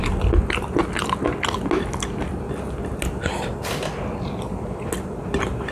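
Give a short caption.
Close-miked chewing and mouth sounds of a person eating chicken and rice by hand: an irregular run of short wet clicks and crunches, a few of them louder, with a couple of low bumps.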